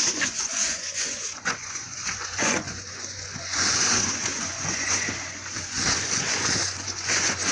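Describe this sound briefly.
Chopped grass being poured from a sack into a wooden feed trough and stirred by hand: a continuous dry rustling pour with a few sharper knocks against the trough.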